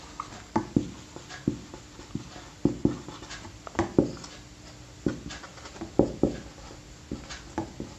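Marker pen writing on paper: faint, short, irregular strokes as words are written out by hand.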